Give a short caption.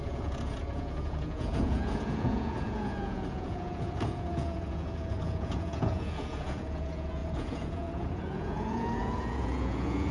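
Natural-gas engine of a Peterbilt 320 with a McNeilus ZR automated side-loader body. It revs up and down repeatedly as it drives the hydraulic arm to grab, lift and dump a cart.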